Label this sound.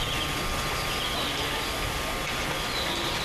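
fly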